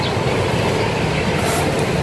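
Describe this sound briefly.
Hand saw cutting through an avocado stump.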